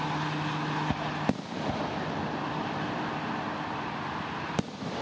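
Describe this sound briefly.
Aerial fireworks shells bursting, about a dozen sharp bangs at irregular intervals, over a steady background noise.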